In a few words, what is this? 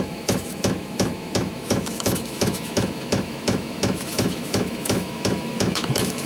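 fuel pump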